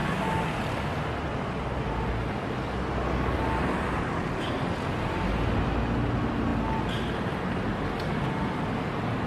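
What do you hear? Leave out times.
Randen streetcar-type tram standing at a platform, its running gear humming under steady road traffic noise.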